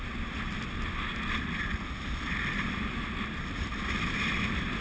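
Steady wind noise rushing over a moving action-camera microphone, with no clear separate strokes or footfalls.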